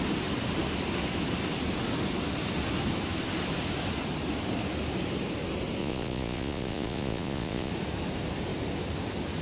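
Canal water rushing and churning through a brick channel at a water-powered flour mill, the flow whose pressure drives the millstones; a loud, steady rush with no breaks, easing slightly toward the end.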